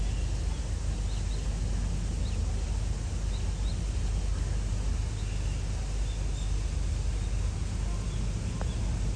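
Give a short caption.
Steady low outdoor rumble with faint, short bird chirps scattered throughout.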